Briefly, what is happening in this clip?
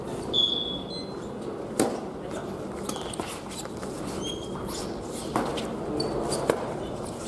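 Badminton doubles rally on a wooden gym floor.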